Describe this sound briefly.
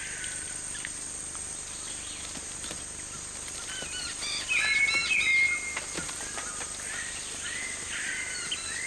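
Wild animal calls in the forest canopy.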